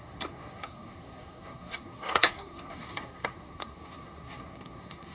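Light clicks and taps of an iMac's power supply circuit board knocking against the computer's case as it is lifted out, with a sharper tap near the middle.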